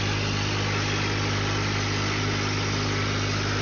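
Farm tractor's diesel engine running at a steady speed, heard loud and close from the driver's seat.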